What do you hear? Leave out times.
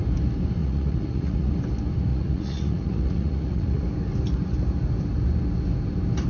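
Steady low rumble of an Airbus A330 airliner, with a faint steady whine over it and a few faint clicks. The level stays even, with no sign of the takeoff run yet.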